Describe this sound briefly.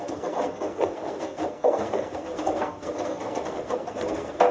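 Hoover Dynamic Next front-loading washing machine's drum turning during the wash, wet laundry tumbling and sloshing in irregular surges.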